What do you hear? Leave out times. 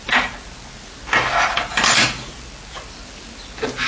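A spirit level, steel strips and sheets of paper set down one at a time on a wooden workbench: scattered knocks and clatters with paper rustling.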